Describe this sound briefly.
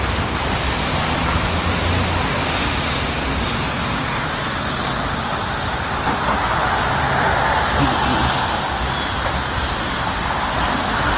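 Street traffic: cars running and passing, a steady low rumble with tyre hiss.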